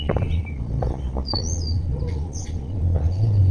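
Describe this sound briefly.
Small songbirds chirping now and then.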